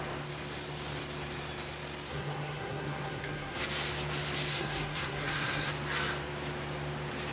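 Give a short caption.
A shop rag rubbing over a new brake rotor in repeated bursts of wiping strokes, cleaning the protective oil off its surfaces. A brief whir comes first as the rotor's retaining screw is driven in.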